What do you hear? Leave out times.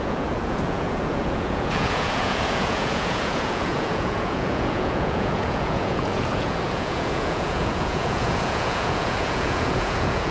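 Surf breaking and washing up a sandy beach, a steady rush of waves, with wind buffeting the microphone.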